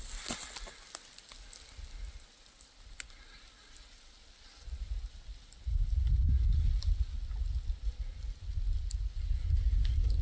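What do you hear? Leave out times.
Distant helicopter.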